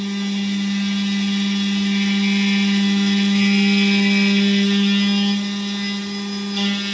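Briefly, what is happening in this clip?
Makera Carvera Air desktop CNC's spindle spinning a single-flute carbide end mill at 12,000 RPM as it mills a pocket in aluminum plate.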